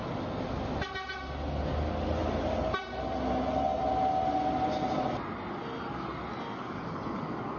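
Buses driving past with engine and road noise. In the middle, a bus horn sounds a steady blast of several notes at once for about two seconds.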